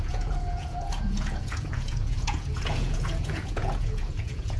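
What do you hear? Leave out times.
A sow and her piglets eating together: a steady scatter of wet smacking and chewing clicks.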